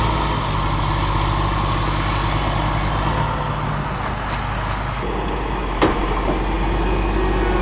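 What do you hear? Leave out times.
Cat Challenger MT765C tractor's diesel engine running steadily.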